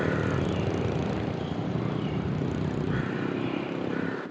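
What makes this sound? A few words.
diesel locomotive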